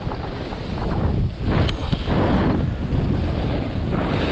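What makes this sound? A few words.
wind noise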